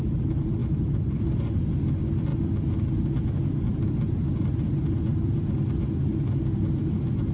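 Steady, loud, deep rumble of a Boeing 777-300ER's GE90-115B engines and rushing air, heard from inside the passenger cabin.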